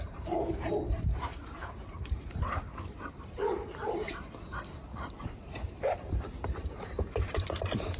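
A dog making a few short whining sounds, with light clicks and scuffs in between.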